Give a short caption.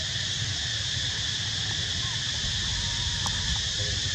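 Steady outdoor insect chorus, a constant high buzz, over a low rumble. Faint distant voices come through now and then.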